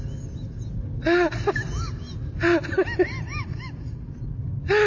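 A baby's crying, in three short bouts of wailing about a second and a half apart, over the steady low rumble of a subway car running.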